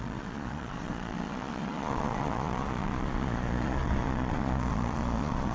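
Steady outdoor background noise: a low rumble with a hiss above it, growing slightly louder about two seconds in.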